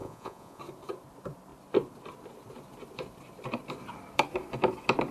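Irregular light clicks and taps of small metal parts as an M.2 heatsink cover is fitted onto a motherboard and its screws are lined up, with a few sharper clicks about one and a half seconds in and again near the end.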